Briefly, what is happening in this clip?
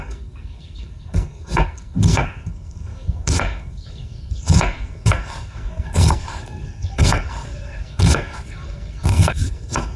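Kitchen knife slicing red onions on a wooden cutting board, each cut ending in a sharp knock of the blade on the board.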